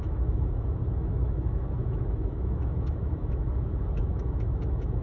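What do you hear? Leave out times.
Steady road and engine noise heard inside a moving car's cabin at highway speed, heaviest in the low end.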